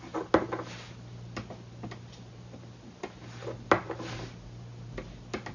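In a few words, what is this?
paintbrush tapping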